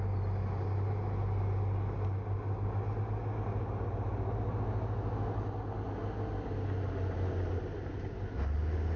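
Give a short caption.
Heavy diesel engine of earthmoving machinery running with a steady low drone. Its note changes abruptly a few times.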